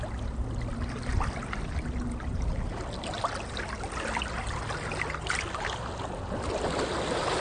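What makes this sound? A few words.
ocean waves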